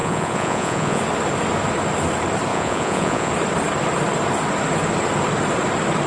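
Steady background noise of a hall through a public-address system: an even hiss and rumble with a faint high steady whine, no voice.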